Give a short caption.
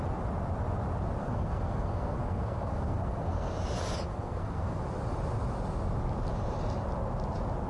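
Steady, fairly loud low outdoor rumble throughout.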